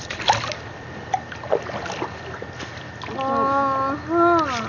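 Canoe paddle strokes in calm water, a few short splashes and drips. About three seconds in, a voice holds one long drawn-out note that slides up and then down near the end; it is the loudest sound here.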